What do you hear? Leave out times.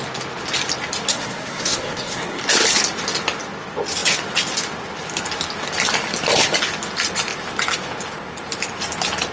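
Small plastic zip-lock bags of resin diamond-painting drills crinkling and rustling as they are handled and set down on a table, the beads inside rattling and clicking.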